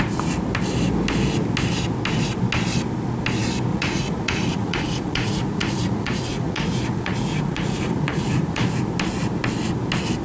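Chalk tapping and scratching against a chalkboard in quick, short strokes, about two to three a second, as small coiled tubules are drawn.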